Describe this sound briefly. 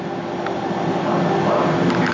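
Sharp clicks from a hand-squeezed epoxy dispensing gun, coming in small clusters, as Hysol epoxy is pushed through a long mixing nozzle. A steady hum runs underneath.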